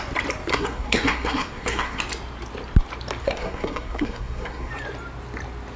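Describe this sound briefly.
Newborn German Shorthaired Pointer puppies suckling from their mother.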